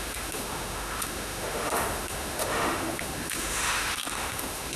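Hands plucking wet feathers from a turkey: a steady low rustle with irregular small clicks and snaps as the feathers are pulled and dropped.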